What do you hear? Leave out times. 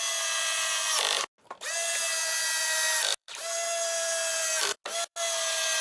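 Greenworks 25302 40V cordless mower's electric motor switched on and off repeatedly.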